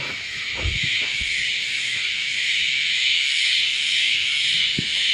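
Steady high-pitched chorus of insects in the surrounding vegetation, swelling and easing slightly, with a few faint short rustles.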